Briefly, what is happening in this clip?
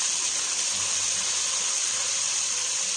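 Blended onion, ginger and garlic paste sizzling steadily in hot oil in a wok as it is sautéed.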